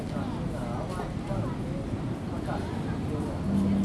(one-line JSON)
{"title": "The square in front of Confucius temple 孔廟前廣場 - Activity host talking and singing outdoor", "date": "2014-06-28 16:48:00", "description": "Activity host talking and singing outdoor. 戶外歌唱與主持聲", "latitude": "22.99", "longitude": "120.20", "altitude": "20", "timezone": "Asia/Taipei"}